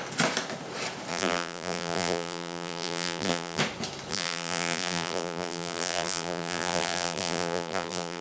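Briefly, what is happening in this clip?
A knife cutting the plastic packing straps on a cardboard box, with irregular sharp snaps and clicks and the cardboard being scraped and handled.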